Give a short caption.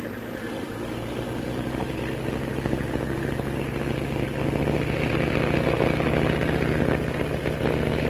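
A motorboat engine runs steadily with a low, even hum.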